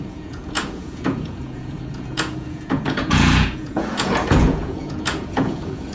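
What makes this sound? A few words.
hit-and-miss engine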